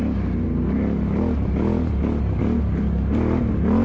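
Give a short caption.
ATV engines revving hard in an off-road mud race, their pitch rising and falling again and again, over a steady low rumble.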